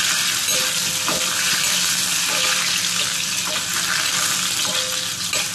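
Diced potatoes sizzling in hot oil with mustard seeds, cumin and green chillies in a steel kadhai, stirred with a steel spoon that clinks and scrapes against the pan a few times.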